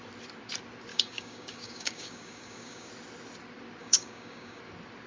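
Cardstock being pressed and handled on a glass craft mat: a few sharp paper clicks and snaps, the loudest about four seconds in, with a soft rubbing hiss in the middle.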